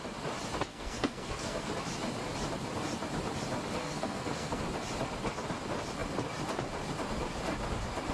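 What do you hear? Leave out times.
Steady running noise and wheel clatter of a train behind a Bagnall saddle tank steam locomotive.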